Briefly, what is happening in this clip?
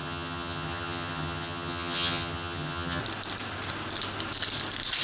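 Plastic-foil trading card pack wrapper crinkling in the hands and being torn open.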